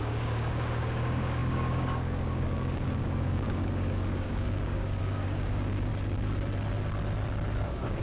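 Massey Ferguson 4WD tractor's diesel engine running at a steady speed while driving, heard from the driver's seat: an even, low drone.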